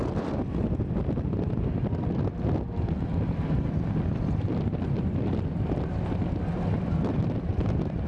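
Strong dust-storm wind buffeting the microphone in a loud, steady low rumble, with dirt-track race cars running on the clay oval underneath.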